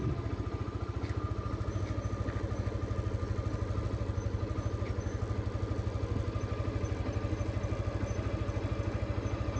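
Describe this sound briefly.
Small vehicle engine running steadily with a fast, even beat.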